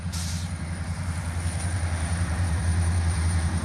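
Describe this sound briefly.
GO Transit commuter train passing.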